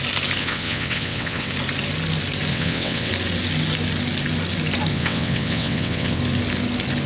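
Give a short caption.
Sliced shallots, dried chillies and curry leaves sizzling in hot oil in a stainless steel pan as they are stirred with a spatula.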